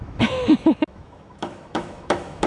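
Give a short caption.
Claw hammer driving staples to fasten a steel cattle panel to a wooden door frame.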